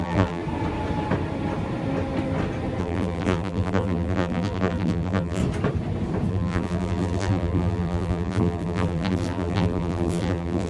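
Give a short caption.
A 1959 Gotha T57 tram car running along the track, heard from its driver's cab: wheels rumbling, with frequent clicks over the rail joints and a steady motor hum.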